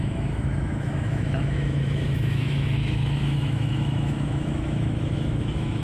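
A motor vehicle's engine running steadily, a low even hum that neither rises nor falls.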